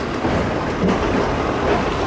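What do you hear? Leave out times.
Narrow-gauge train wheels clattering over rail joints and switch frogs, a steady rumble broken by many irregular knocks and clicks.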